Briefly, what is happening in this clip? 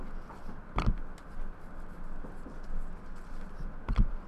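Hockey trading cards being handled: a stack of cards flipped through one after another and stacks set down on a tabletop, giving irregular light clicks and taps with a few sharper knocks.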